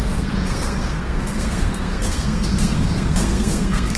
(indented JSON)
{
  "title": "cherry tree, Honpoji, Kyoto - red leaves, gray gravel carpet",
  "date": "2014-10-31 14:01:00",
  "description": "gardens sonority, steps, birds, voices",
  "latitude": "35.04",
  "longitude": "135.75",
  "altitude": "66",
  "timezone": "Asia/Tokyo"
}